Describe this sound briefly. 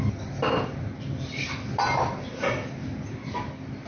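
A spatula stirring dal in a steel pan, scraping and knocking against the metal several times.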